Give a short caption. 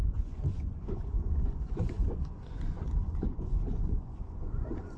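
A quick run of clicks and knocks from handling a fish and tackle on a fishing boat's deck.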